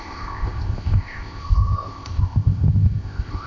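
Wind buffeting a phone microphone: an uneven low rumble that grows stronger after about a second. Beneath it lies outdoor ambience, with a faint steady high tone and a brief whistle about one and a half seconds in.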